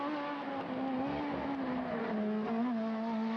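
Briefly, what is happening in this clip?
Rally car engines revving hard as the cars drive past one after another, the pitch climbing and dropping again and again with throttle and gear changes. The sound breaks off abruptly a few times as the footage cuts from one car to the next.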